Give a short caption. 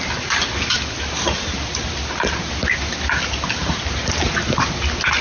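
A pet chewing and crunching dry food from a bowl: faint, irregular crunches and small clicks.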